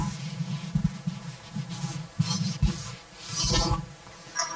Sound effects > Objects / House appliances
Recording of leather swiping